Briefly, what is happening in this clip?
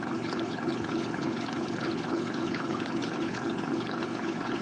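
Vitamix Professional Series 500 blender motor running steadily on low speed, its blade churning half a container of warm water and whipping it into foam.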